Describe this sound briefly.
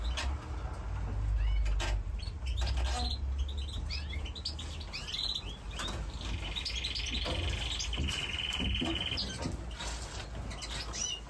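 Small aviary birds, canaries among them, chirping and twittering in short calls, with wing flutters and light knocks on perches.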